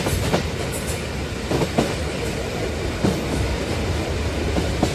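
Mauritania's iron ore freight train rolling along, heard from on top of a loaded ore wagon: a steady rumble of the wagons with a few sharp, irregular clanks.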